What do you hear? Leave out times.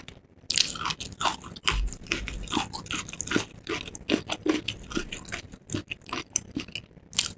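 Biting and chewing crispy breaded fried chicken, the coating crunching loudly.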